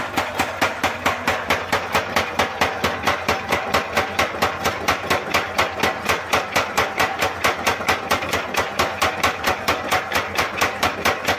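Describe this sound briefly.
Belt-driven electric power hammer running single-phase 220 V: its motor hums with two light clicks.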